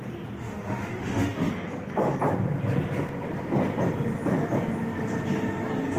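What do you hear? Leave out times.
SMRT C151 first-generation Kawasaki metro train pulling into the station platform.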